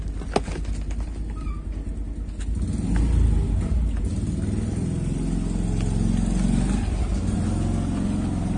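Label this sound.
vehicle engine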